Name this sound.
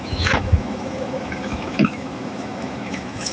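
mouse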